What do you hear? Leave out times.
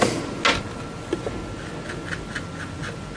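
Light taps and clicks of painting gear being handled.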